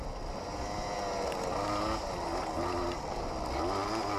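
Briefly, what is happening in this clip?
Yamaha enduro motorcycle's engine pulling across rough ground off-road, its pitch rising and falling several times with throttle and gear changes.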